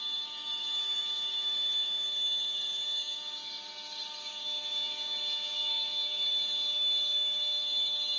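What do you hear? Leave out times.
CNC router spindle running at high speed with a steady high-pitched whine as the bit cuts a hand rail out of a wooden sheet.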